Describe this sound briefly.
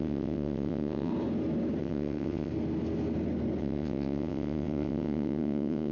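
Boeing 737-800 cabin noise in the climb after takeoff: the CFM56 jet engines and rushing air make a constant drone with a steady low hum through it.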